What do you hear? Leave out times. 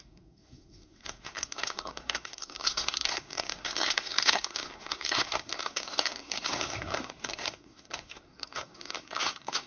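Baseball card pack wrapper being torn open and crinkled by hand.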